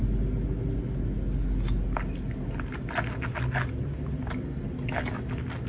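A person sipping a juice drink from a plastic cup and swallowing, then a scattering of small wet mouth clicks and lip smacks as he tastes it.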